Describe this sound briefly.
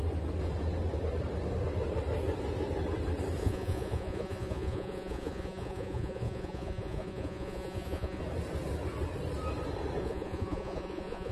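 Freight train rolling over a trestle bridge: a faint, distant rumble.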